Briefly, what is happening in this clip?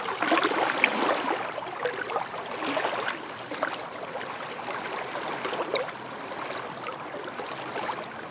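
Small lake waves lapping and washing up a sandy shore.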